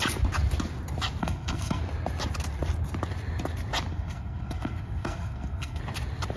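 Tennis balls being struck by racquets and bouncing on a hard court, mixed with the footsteps of players running: scattered sharp pops and knocks at an uneven pace, the loudest about four and a half seconds in.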